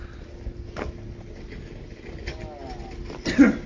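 A man coughs once near the end, over a faint steady hum.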